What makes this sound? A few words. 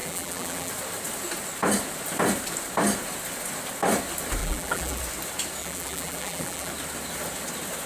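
wok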